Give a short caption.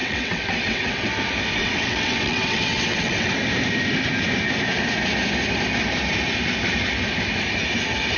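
Passenger express hauled by a WAP-7 electric locomotive running past.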